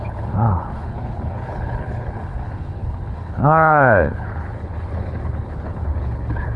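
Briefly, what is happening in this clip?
Steady low rumble of a radio-controlled model jet rolling out and taxiing on an asphalt runway just after landing.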